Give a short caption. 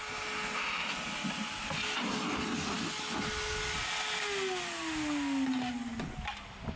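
Canister vacuum cleaner run in blow mode.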